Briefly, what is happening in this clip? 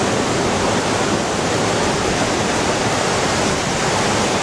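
Ocean surf breaking and washing over the rocks of a rocky shore: a loud, steady rush of water.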